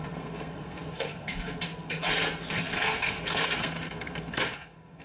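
Kitchen clean-up handling noise: scattered rustling and clatter of items being picked up and put away, with a sharp knock near the end.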